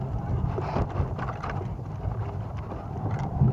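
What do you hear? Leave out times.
Wind buffeting the microphone of a camera hanging from a tethered balloon: an uneven low rumble that rises and falls.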